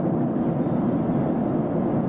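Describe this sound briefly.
Steady cabin noise of a jet airliner in flight: an even, deep rush of engines and airflow that does not change.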